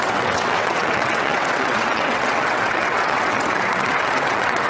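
Steady applause from members of parliament clapping in the chamber.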